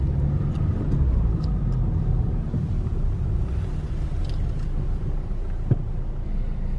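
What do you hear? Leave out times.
Renault car's engine and road noise heard from inside the cabin while driving.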